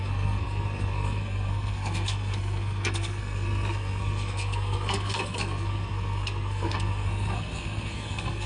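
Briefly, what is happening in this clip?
Diesel engines of a JCB 3DX backhoe loader and a Mahindra 475 DI tractor running with a steady low drone. Scattered knocks and clatter come from the backhoe bucket digging and dumping earth into the tractor's trolley.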